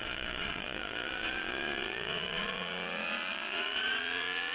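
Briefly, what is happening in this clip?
2018 Yamaha R1's crossplane inline-four engine running at speed on track, with steady wind rush over an onboard microphone.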